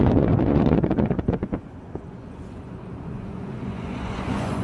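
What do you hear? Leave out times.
A car driving, heard from inside the cabin: a steady mix of road and engine noise.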